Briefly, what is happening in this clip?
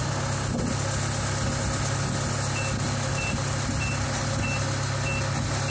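Kubota crawler combine harvester's diesel engine running steadily as the machine climbs loading ramps onto a truck.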